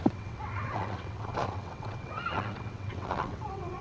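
A young child's faint, high-pitched squeals and wordless vocal sounds, a few short rising and falling cries, with a sharp click near the start.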